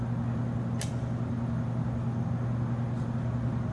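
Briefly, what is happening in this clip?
Steady low hum of an indoor range's ventilation, with a few sharp clicks from a pistol being handled at the bench.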